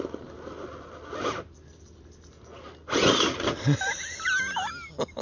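Redcat Marksman RC rock crawler with a Fusion Pro motor scrabbling up a rock under throttle. About two and a half seconds in there is a burst of scraping, then a whine that rises and falls, then a quick string of sharp knocks and clatters as the truck lurches and lands.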